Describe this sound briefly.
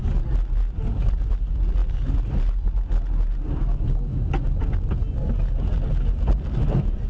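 A car on the road: a steady, loud low rumble of engine and tyre noise, with a couple of sharp knocks late on.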